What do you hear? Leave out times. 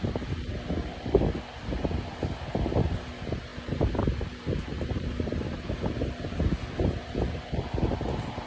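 A steady fan-like hum with low rumbling and irregular soft thumps.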